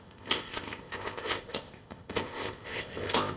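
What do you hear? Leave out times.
Diecast metal toy cars clicking and clacking against one another and rolling on a wooden tabletop, in an irregular run of small sharp clatters.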